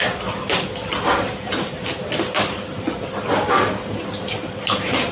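Eating sounds of rice and side dishes eaten by hand: a string of short, irregular mouth smacks and clicks from chewing, spaced about a second apart.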